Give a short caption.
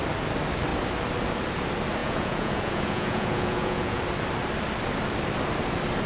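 Grundig S350DL shortwave receiver tuned to the 27 MHz CB band, giving steady static hiss between transmissions, with a few faint steady whistles under the noise. The hiss is band noise (QRN) coming through the radio's wide filter while no station is transmitting.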